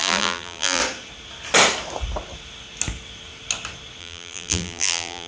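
Scattered light clicks and taps, about eight, from fingers and a small tool handling the opened phone's flex cables and charging-port board.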